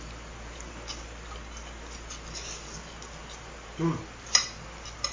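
Metal forks and spoons clicking against plates as people eat noodles: a few sharp clicks, the loudest about four and a half seconds in, with a short low voice-like sound just before it, over a steady low hum.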